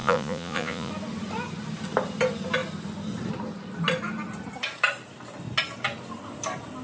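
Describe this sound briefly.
A heavy steel road roller drum being rolled and shoved by hand over gritty ground.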